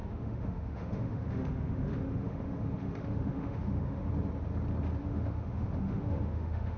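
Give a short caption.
Vintage bus engine running at steady road speed, a continuous low rumble, with tyre and road noise over it.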